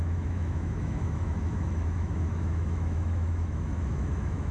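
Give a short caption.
Cabin noise of a Bombardier Dash 8 Q400 turboprop heard from a window seat beside the propeller during the descent to land.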